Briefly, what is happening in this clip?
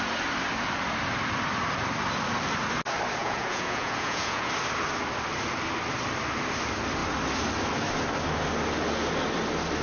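Steady road traffic on a busy street: cars and other motor vehicles passing.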